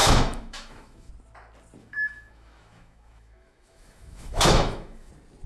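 Two driver shots: the loud crack of a TaylorMade M2 (2017) driver head striking the golf ball, about a third of a second in and again near five seconds, each followed by a lighter knock. A short high beep sounds between them.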